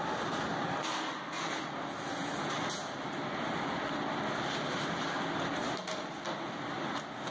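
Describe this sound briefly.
Steady rushing noise of a commercial pizza kitchen's conveyor ovens and ventilation, with a few sharp knocks and clatters as a pizza peel and cardboard pizza box are handled.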